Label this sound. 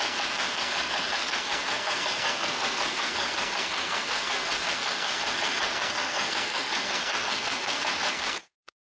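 quilting machine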